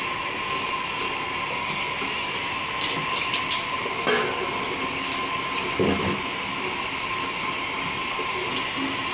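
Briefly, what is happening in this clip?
Kitchen faucet running water over a stainless steel corny keg as it is rinsed off.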